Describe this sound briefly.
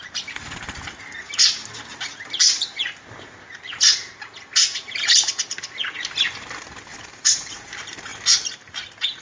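Lovebirds bathing in a shallow bowl of water.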